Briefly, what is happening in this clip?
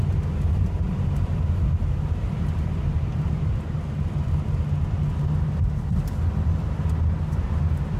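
Car cabin noise while driving: a steady low rumble of engine and tyres, with a few faint ticks.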